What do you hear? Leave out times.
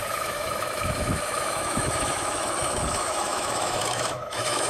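Wood lathe running with a steady hum while a hand-held turning tool cuts a spinning wooden bowl, giving a continuous scraping hiss of shavings coming off. The cutting sound drops out briefly several times as the tool eases off the wood.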